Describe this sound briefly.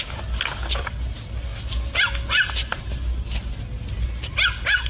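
Small white dog yapping at tigers through a chain-link fence.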